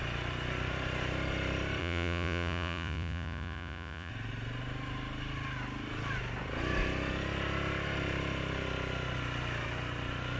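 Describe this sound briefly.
2019 Suzuki KingQuad 750 ATV's single-cylinder engine running under way, its note falling and climbing again a few times as the throttle is eased and reapplied.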